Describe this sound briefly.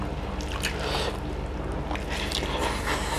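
Close-miked eating: chewing and lip-smacking, with wet squishing as hands mix rice and chicken curry.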